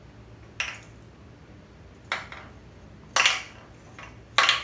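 Four sharp metallic clinks, each ringing briefly, the last two the loudest, from the crankshaft and cam gear being rotated by hand in an open VW 1600 crankcase half to check the cam timing.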